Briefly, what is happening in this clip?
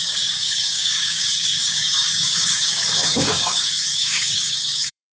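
Steady high-pitched drone of insects.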